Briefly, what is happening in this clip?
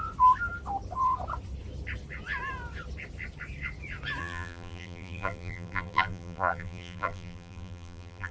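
Australian magpie singing a long run of mimicked calls: short whistles, chirps and warbled notes imitating other birds, coming in quick bursts.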